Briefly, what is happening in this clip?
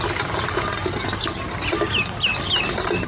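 A group of domestic ducklings peeping continually: short high chirps, often in quick repeated runs. Bills and feet click and tap on the stainless steel bowl as they peck at feed and drink.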